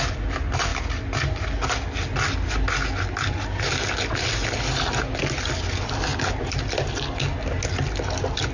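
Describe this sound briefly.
Slime worked by hand, crackling and popping with many small clicks and snaps as it is stretched and squished.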